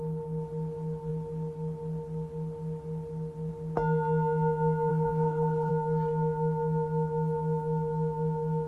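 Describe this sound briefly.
A singing bowl ringing with a slow, pulsing waver.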